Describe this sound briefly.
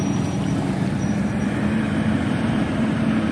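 Steady drone of a small boat's engine running at constant speed, with a rushing hiss over it.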